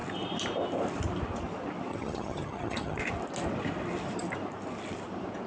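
Close-up eating sounds: fingers mixing and squishing rice on a plastic plate, with chewing and a few soft mouth clicks.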